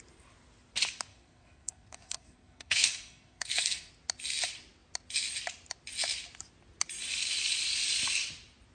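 A serval hissing and spitting in short bursts at a toy snake, about eight hisses with the last held for about a second and a half near the end, with sharp clicks between them.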